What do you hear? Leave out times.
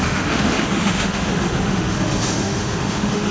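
Sri Lanka Railways Class M4 diesel-electric locomotive's V12 Alco engine running under power as it approaches hauling passenger coaches.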